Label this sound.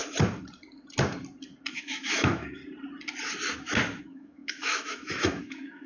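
vegetable peeler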